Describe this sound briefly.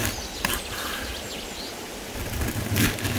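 Kitchen knife slicing through a firm quince and knocking on a wooden stump cutting board, a handful of separate cuts.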